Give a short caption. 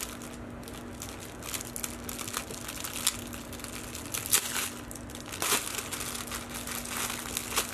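A clear plastic packaging bag crinkling and crackling as it is handled and tugged open, with many sharp crackles. A faint steady low hum runs underneath.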